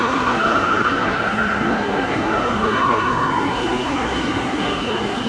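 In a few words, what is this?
siren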